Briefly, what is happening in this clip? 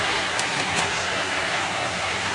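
Car engines running as a convoy of cars moves slowly along a wet road, with people's voices over them.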